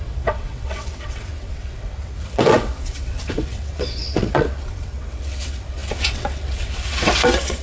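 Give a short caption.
Intermittent knocks and light clatter of objects being handled.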